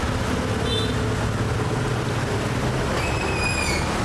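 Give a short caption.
Steady city street traffic noise, a dense rumble of passing vehicles.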